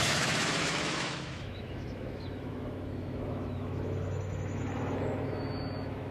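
B-25 Mitchell's twin Wright R-2600 radial engines just after a low pass overhead: a loud roar that drops away about one and a half seconds in, leaving a steady propeller drone as the bomber climbs away.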